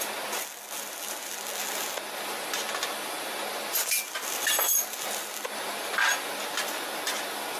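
Electric arc welding a steel nut onto square steel bar: a steady crackling hiss from the arc, with a few sharp, louder pops past the middle.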